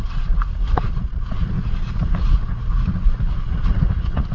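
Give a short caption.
Wind rumbling over the microphone of a mountain bike's riding camera as the bike rolls down a rough snowy and stony track, with a few sharp knocks from the bike part way through.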